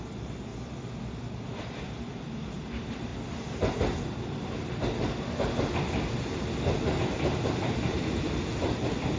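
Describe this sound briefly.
Kintetsu electric train at a station: a steady low rumble.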